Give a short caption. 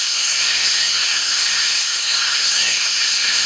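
Handheld angle grinder with its disc grinding steel square tubing: a loud, steady high whine with a hiss of the disc on metal.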